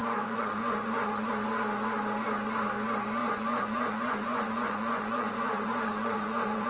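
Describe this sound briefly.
Pampered Chef Deluxe Cooking Blender's motor running at speed, churning hot soapy water in its heated self-clean cycle.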